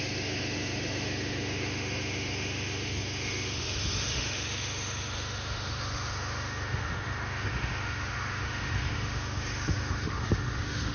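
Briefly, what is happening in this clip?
An engine running steadily at idle.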